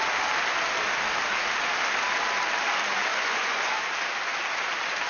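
A large auditorium audience applauding steadily, a dense even clapping that drops a little in level about three and a half seconds in.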